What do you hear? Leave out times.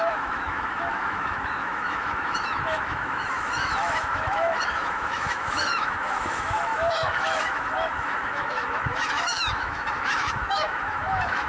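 A huge flock of greater white-fronted geese honking together in a dense, unbroken chorus, with single nearer calls standing out, as the flock lifts off the roost all at once and flies out.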